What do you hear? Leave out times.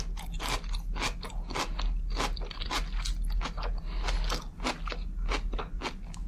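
Close-miked eating: crunching bites of a crisp rice cake topped with smashed avocado and of a pickle, with many small wet mouth clicks of chewing in between.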